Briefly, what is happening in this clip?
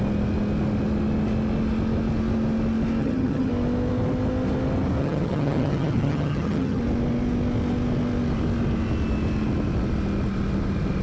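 Ducati Panigale V4S's V4 engine running in third gear as the bike accelerates along the highway.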